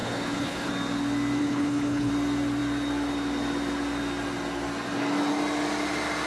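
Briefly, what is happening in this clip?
A 1981 Hoover Concept One Power Drive upright vacuum cleaner (model U3103) running steadily with a motor hum and a high whine. Its sound shifts a few times as it is worked over carpet.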